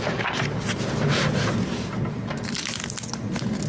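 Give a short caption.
Crinkling and crackling of a small see-through seed packet being handled: irregular rustling with a few sharper crackles.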